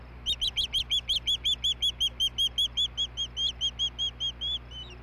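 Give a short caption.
Osprey calling: three series of rapid, repeated high whistled chirps.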